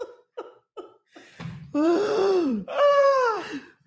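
A woman laughing hard: a run of short staccato laugh pulses, about three a second, then two long high-pitched laughing cries that each fall in pitch.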